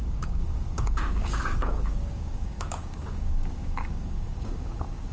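Light, irregular taps of computer keyboard keys, about a dozen spread over several seconds, as a password is typed and entered.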